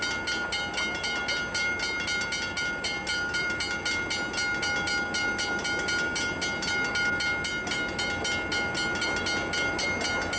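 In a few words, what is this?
crossing bell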